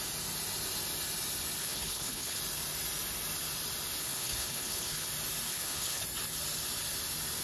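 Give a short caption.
AKJ1325F-2 fiber laser cutting machine cutting sheet steel: a steady, high hiss of the assist gas blowing from the cutting head's nozzle through the cut.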